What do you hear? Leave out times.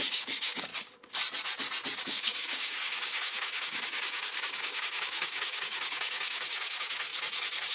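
Sanding.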